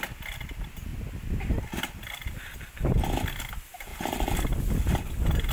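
Hard-starting two-stroke chainsaw being pull-started by hand, its starter cord yanked again and again so the engine turns over. The pulls grow louder and longer about three seconds in and again from about four seconds on.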